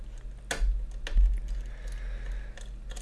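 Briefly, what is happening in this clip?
Small screws being removed from the back of a graphics card with a precision screwdriver and set down on a wooden desk: irregular light clicks and ticks over a steady low hum.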